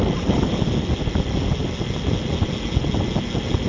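Steady wind buffeting the microphone of a camera moving on a road bicycle at about 24 mph, a loud low rumble of rushing air.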